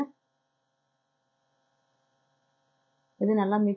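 A voice speaking briefly at the start and again near the end, with near silence between apart from a faint steady hum.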